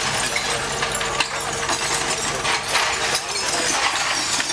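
A diesel engine idling steadily, with scattered clinks and knocks of glass beer bottles throughout.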